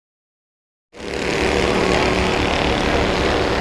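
Race car engines running at speed around a short oval track, a steady drone that fades in about a second in after silence.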